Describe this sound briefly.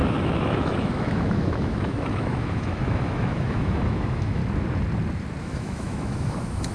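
Wind buffeting the microphone of a helmet-mounted camera on a moving mountain bike, a steady low rumble.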